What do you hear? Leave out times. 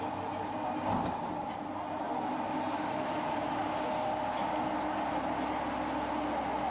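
Subway train running, a steady rumble with a whine held at an even pitch.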